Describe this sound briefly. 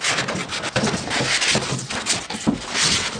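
Foam packing blocks and a cardboard box rubbing and scraping as a cutting machine is worked out of its packaging: an irregular run of scraping and rustling, with a few louder scrapes.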